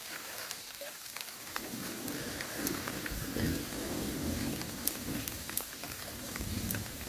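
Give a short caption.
Rain falling steadily.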